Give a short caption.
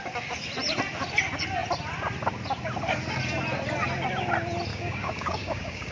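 A flock of young chickens calling while feeding.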